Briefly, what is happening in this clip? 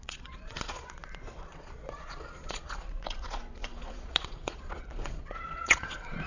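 Close-up crunchy biting and chewing of a burger coated in Kurkure corn puffs: a run of crisp crackles and crunches.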